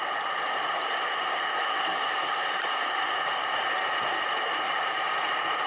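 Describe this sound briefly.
Steady hiss of water and the camera's own noise as heard by a submerged camera, with a faint constant whine.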